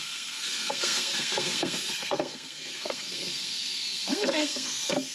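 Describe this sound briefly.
Compressed air hissing from an air-hose nozzle blown into the cowl and fresh air grate of a Ford Raptor to clear out clogging leaves.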